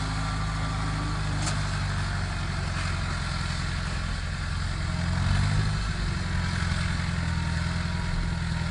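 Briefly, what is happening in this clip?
Engine of a tracked rice harvester, converted to haul sacks of rice, running under load as it crawls through mud. Its pitch dips and rises a few times, with an occasional knock.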